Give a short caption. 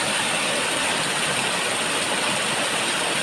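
Steady rushing of fast-flowing water in a small ditch.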